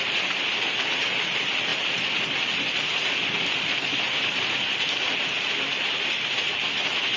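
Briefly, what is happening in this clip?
Heavy rain falling on a flooded paved road, a steady dense hiss of drops splashing into standing water.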